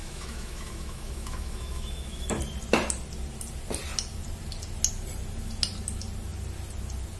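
A metal spoon clinking against an aluminium pressure cooker as ghee is added: several sharp metallic clinks with a brief ring, the loudest about two and a half seconds in, the rest spread over the next few seconds. A steady low hum runs underneath.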